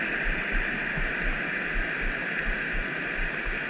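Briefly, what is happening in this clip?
Rushing water of a rocky mountain trout creek running over riffles and small rapids, a steady rush.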